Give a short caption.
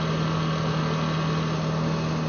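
Small cruiser's engine running steadily at low speed, a low even hum.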